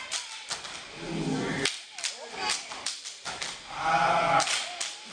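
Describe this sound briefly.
Step team stomping and clapping on a stage floor, a fast run of sharp slaps and stomps.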